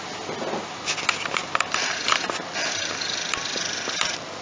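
Several small clicks and taps, then a faint high whirr for about a second and a half, the camera's zoom motor as the shot closes in, with two sharp clicks during it.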